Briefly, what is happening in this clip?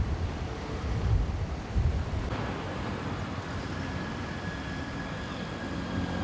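Street traffic noise: vehicles running along a road.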